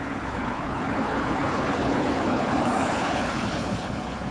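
A road vehicle passing by: its noise swells to a peak about three seconds in, then fades, over a steady low traffic rumble.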